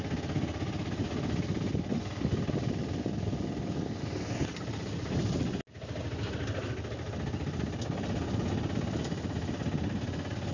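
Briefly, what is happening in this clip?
Motorcycle engine running while the bike is ridden over a rough, muddy dirt road, with rumbling road and riding noise.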